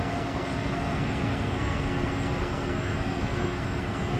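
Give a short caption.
Freight train cars rolling past through a grade crossing: a steady rumble and clatter of steel wheels on rail.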